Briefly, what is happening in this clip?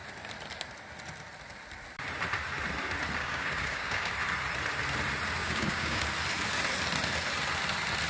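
Analog DC HO-scale model train running along the track.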